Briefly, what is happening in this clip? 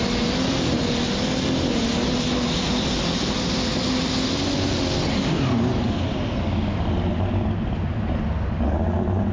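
Alcohol-burning, turbocharged Case IH light super stock pulling tractor engine at full throttle on a pull, with a high whistle over the engine note.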